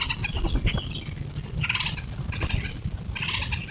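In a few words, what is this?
grackle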